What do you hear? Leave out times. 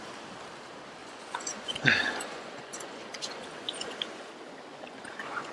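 Shallow river running over stones, a steady rush of water.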